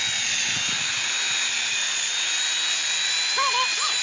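Corded Ridgid circular saw running and cutting across a wooden fence picket, a loud steady high whine over the hiss of the blade through the wood.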